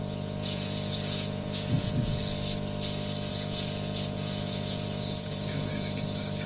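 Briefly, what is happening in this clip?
Hot-air rework gun blowing steadily on a phone circuit board to reflow the solder under a chip.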